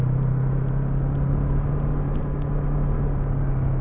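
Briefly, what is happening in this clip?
Yamaha MT25 parallel-twin motorcycle engine running under way, its note dropping and rising a few times with the throttle.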